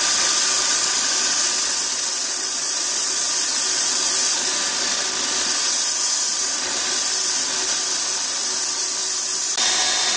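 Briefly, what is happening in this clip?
Belt grinder running with a steel saw-blade knife blank pressed against the abrasive belt: a steady, loud grinding hiss over the motor's hum.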